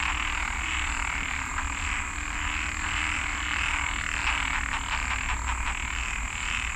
Rainy season at 상중도 습지 (Sang Jung-do marsh)
...after a long dry period there are some summer rain events in Gangwon-do...the days of rain stir amphibian activity in the small remnant wetland...still, the water level has dropped due to the nearby 위엄 dam responding to summer electricity demand in nearby Seoul...